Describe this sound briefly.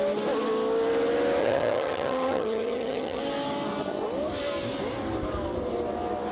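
Racing car engines, led by the 1986 Osella F1 car's Alfa Romeo turbocharged V8, accelerating at full throttle: the pitch climbs through each gear and drops at every upshift, over and over.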